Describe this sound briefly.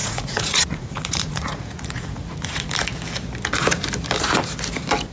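Clear plastic binder sleeves crinkling and rustling as photocards are slid into their pockets and a page is turned, in scattered short rustles and clicks.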